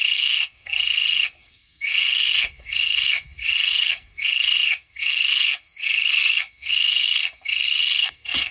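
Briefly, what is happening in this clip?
Frogs croaking at a pond.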